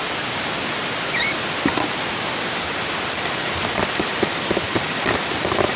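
A young Himalayan kitten's tiny high squeak about one and a half seconds in, over a faint hiss and scattered soft taps and rustles that cluster in the second half.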